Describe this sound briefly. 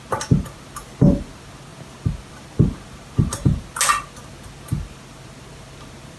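Empty stainless steel dog bowl knocked and rattled by a hungry poodle pawing at it to demand food. Scattered clinks and knocks come first.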